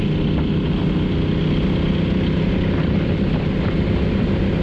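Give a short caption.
Vee Two Ducati Alchemy's V-twin engine running at a steady road speed, with wind rushing past the microphone.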